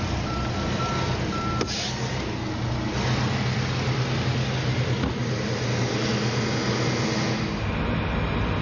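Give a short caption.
Semi tractor's diesel engine idling steadily.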